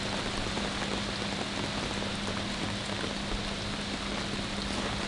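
Heavy rain falling steadily in a downpour, with a steady low hum underneath.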